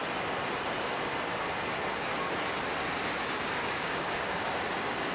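Airbus A380's four turbofan engines at takeoff power as the airliner climbs away: a steady, even rushing jet noise.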